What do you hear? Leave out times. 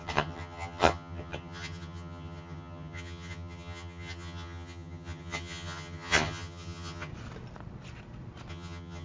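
Cardboard box, paper inserts and plastic wrapping of a tablet being handled: irregular rustling, crinkling and soft scrapes and knocks, in scattered clusters, over a faint steady low hum.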